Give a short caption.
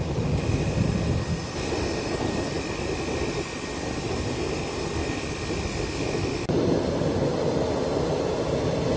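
A forced-air forge burner running with a steady, loud rush.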